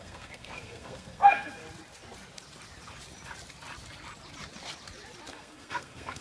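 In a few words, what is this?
dog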